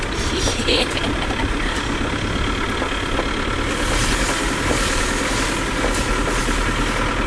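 Truck engine running steadily at low speed, a quiet even rumble as the vehicle drives slowly down a snowy road.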